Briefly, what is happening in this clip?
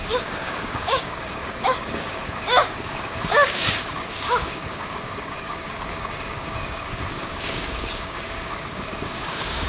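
Snowboard sliding over snow.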